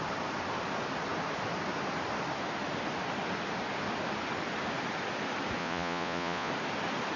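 Rocky mountain river rushing steadily over stones, an even, unbroken rush of water.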